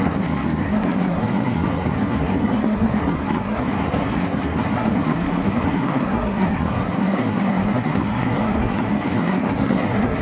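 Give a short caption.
Tokaido Shinkansen 700 series train running at speed, heard from inside a passenger car: a steady, continuous rumble with a faint high whine held on one pitch.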